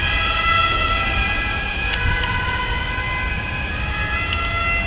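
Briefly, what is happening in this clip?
Ambulance two-tone siren, alternating high and low notes, approaching and passing through city traffic.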